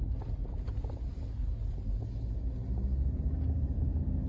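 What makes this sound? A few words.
car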